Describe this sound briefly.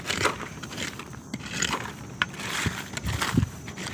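Dry leaf litter and stony soil being scraped and pushed aside with a stick: repeated irregular scraping strokes with dry leaves crackling and small stones clicking.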